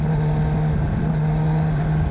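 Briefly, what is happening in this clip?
Sport motorcycle engine running under way at cruising speed. Its note rises and falls with the throttle and shifts pitch in steps a couple of times.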